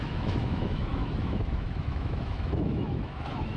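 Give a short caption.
A vehicle driving on a rough dirt road, with steady engine, tyre and wind noise on the microphone.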